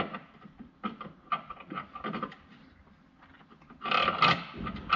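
Irregular scratching and scraping of hands and tools working at a car's metal horn-mounting bracket, with a louder, denser spell of scraping about four seconds in.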